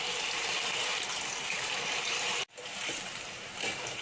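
Batter-coated cauliflower florets sizzling in hot oil in a kadhai, a steady hiss of deep-frying during the first half-fry that sets the coating. The sizzle breaks off for an instant just past halfway, and a single sharp click comes near the end.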